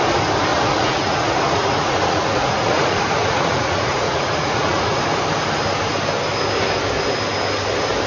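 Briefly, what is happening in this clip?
Bosch BGS21X320 bagless canister vacuum cleaner running steadily, its floor nozzle pushed back and forth over a hard floor.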